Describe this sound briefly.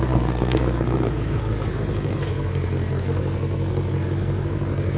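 A 2020 Shelby GT500's supercharged 5.2-litre V8 running at low revs, with small rises and falls in pitch as the car creeps up a ramp into an enclosed trailer.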